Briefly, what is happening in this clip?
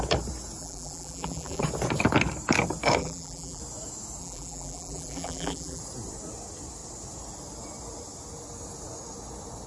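Handling noise from fingers rubbing and bumping a phone held close to a rock slab.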